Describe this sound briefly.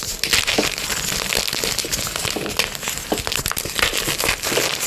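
Dyed gym chalk being crushed and crumbled, a dense crackling crunch that comes in bouts with short lulls between.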